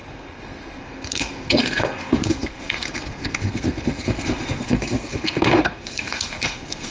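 Felt-edged vinyl squeegee rubbing transfer tape down over a vinyl letter on an acrylic blank: a quiet start, then a run of quick scratchy scraping strokes from about one and a half seconds in, with the transfer tape being peeled off near the end.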